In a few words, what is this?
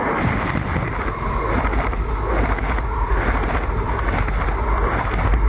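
noise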